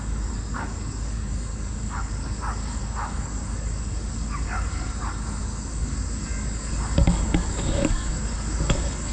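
Insects trilling steadily in the background, with a run of short chirps in the first half. About seven seconds in come a few sharp knocks and clicks, the loudest sounds.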